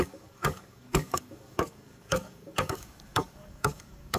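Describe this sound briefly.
Repeated chopping.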